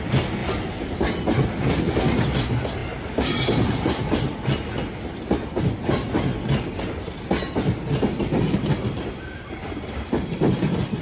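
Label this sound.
freight train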